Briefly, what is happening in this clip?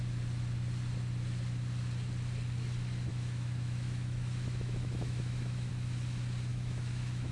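Motorboat engine running steadily at towing speed, a loud constant drone, with water spray and wind rushing over the microphone.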